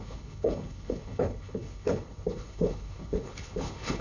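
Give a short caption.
Dry-erase marker on a whiteboard.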